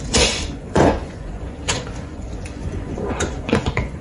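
White plastic pipe clips being snapped onto a copper pipe and set against a wooden worktop: two loud, sharp clicks within the first second, then a few fainter clicks and taps.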